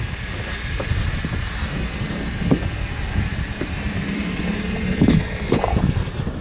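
Jeep Wrangler's engine running at low revs as it crawls over rock, with a few knocks, the loudest about five seconds in.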